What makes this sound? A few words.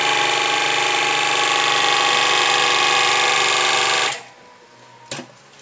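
hydraulic pump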